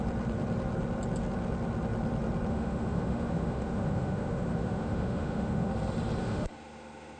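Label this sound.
machine drone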